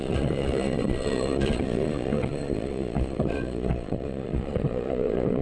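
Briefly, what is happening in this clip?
Trams passing close by on the rails: steel wheels rolling over the track with a loud, rapid clicking clatter that builds as the first tram nears, eases briefly.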